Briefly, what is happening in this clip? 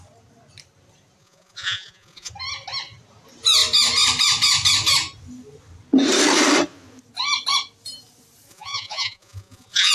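Parrot chicks begging while being hand-fed.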